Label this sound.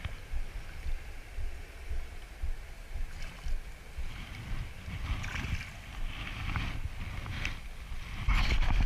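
fish splash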